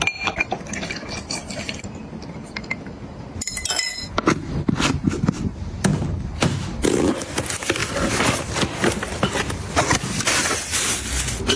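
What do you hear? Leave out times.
Close-up handling of groceries and packaging: a string of sharp clinks, taps and knocks from containers and lids, with stretches of dense crackling.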